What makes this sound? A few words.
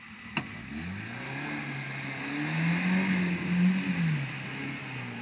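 car engine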